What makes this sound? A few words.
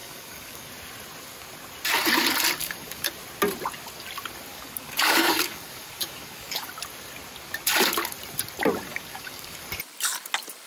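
pouring water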